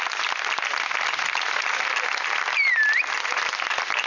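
An audience clapping steadily, welcoming a candidate just introduced at the microphone. About two and a half seconds in, a short whistle dips and then rises over the clapping.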